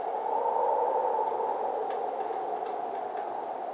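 A steady, muffled drone that swells slightly about a second in, with a few faint ticks in the middle.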